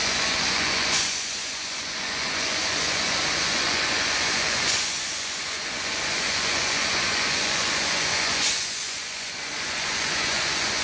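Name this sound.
filling machine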